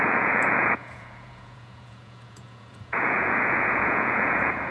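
Xfer Serum's noise oscillator, pitched down, played as two held notes: a band of hiss with the lows cut by an EQ and the highs gone above the pitch-down. Each note stops abruptly and leaves a fading hall-reverb tail.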